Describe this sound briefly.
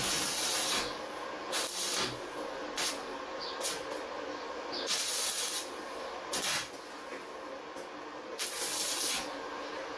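Electric arc welder laying a series of short tack welds.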